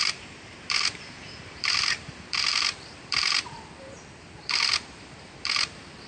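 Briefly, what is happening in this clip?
Camera shutter firing in bursts of continuous shooting: about a dozen bursts of varying length.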